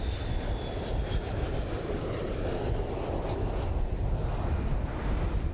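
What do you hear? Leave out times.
Boeing 727-200's three Pratt & Whitney JT8D low-bypass turbofans running on landing approach.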